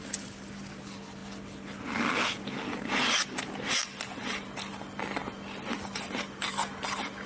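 Fingers scraping and crumbling thick freezer frost: two scratchy scrapes about one and a half and two and a half seconds in, then a sharp crack and a run of small crunches and crackles.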